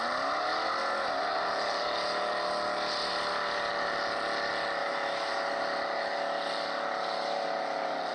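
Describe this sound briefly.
Rat rod truck engine doing a burnout. After a stretch of engine revving.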